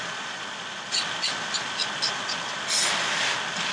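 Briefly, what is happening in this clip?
Fine-tip pen scratching across a paper card in short drawing strokes: a run of light ticks as the tip touches down.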